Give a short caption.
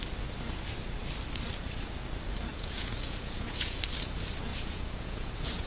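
Scattered crackling and rustling of dry grass and leaf litter under grey wolves moving close to the camera.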